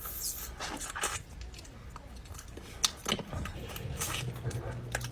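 Close-up eating sounds of a person eating boiled crawfish: scattered soft wet smacks, sucks and small clicks of chewing at the shell and meat.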